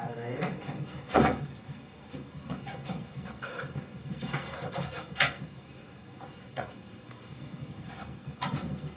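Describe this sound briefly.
Hand brace turning an auger bit as it bores into the wooden arm rail of a Windsor chair: irregular creaks, clicks and scraping of the bit cutting wood.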